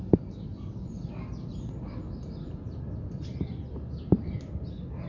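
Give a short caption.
Parrots calling in many short, high chirps, overlapping throughout.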